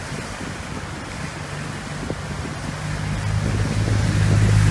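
Pickup truck driving through floodwater toward the microphone. Its low engine hum grows louder over the last few seconds above a steady rush of water and wind, then cuts off suddenly near the end.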